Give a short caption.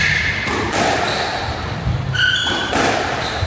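Squash rally.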